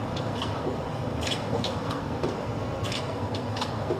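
A string of light, sharp clicks and ticks at irregular spacing, roughly two a second, over a steady low hum.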